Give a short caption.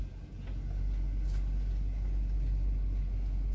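Low, steady rumble of a car's engine and tyres heard inside the cabin while driving slowly, with a few sharp knocks scattered through it.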